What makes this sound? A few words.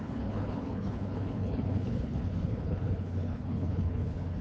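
traffic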